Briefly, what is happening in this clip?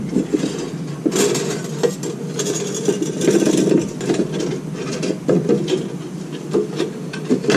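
Nichrome wire being threaded through the metal frame of an icemaker's ice-cutter grid: irregular light scraping, rubbing and clicking of wire and hands against metal.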